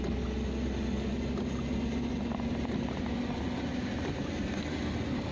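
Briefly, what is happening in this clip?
Car driving on a rain-soaked road, heard from inside the cabin: a steady engine hum under a constant rush of tyre, rain and wind noise.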